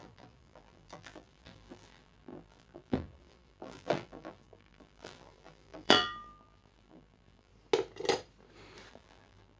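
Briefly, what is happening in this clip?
Metal clicks, clinks and rubbing from hands handling the bottom bracket and crank parts on a bicycle frame. A run of evenly spaced light ticks comes first.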